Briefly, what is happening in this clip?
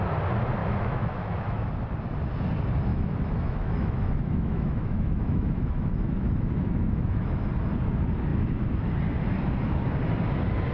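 Jet airliner engines passing close: a loud low rumble throughout.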